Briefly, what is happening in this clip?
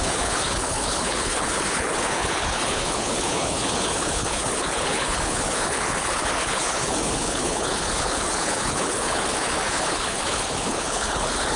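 Choppy lake waves breaking and washing onto the shore, the surf surging and easing with each wave.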